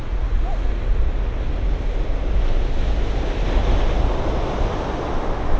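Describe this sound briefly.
Ocean surf breaking on a beach, with wind buffeting the microphone in a heavy low rumble.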